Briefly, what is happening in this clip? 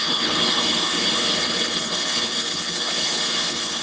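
Air compressor motor running with a steady hum and hiss.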